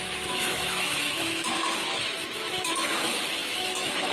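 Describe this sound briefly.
Chicken curry with potatoes, pumpkin and whole garlic sizzling in a kadai while a spatula stirs and scrapes it.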